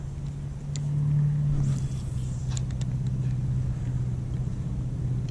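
A motor engine running steadily with a low hum, its pitch rising slightly about half a second in, with a few faint clicks over it.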